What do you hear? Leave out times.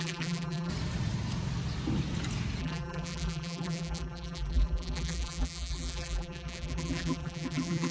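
Steady low rumble of a motor vehicle engine running nearby, with plastic bags crinkling and light clicks as cut fruit is bagged.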